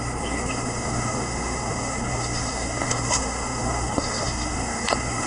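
Small songbirds chirping: a few short chirps, then two quick runs of four or five high falling notes. A faint click comes just before four seconds in, and a loud sharp click near the end.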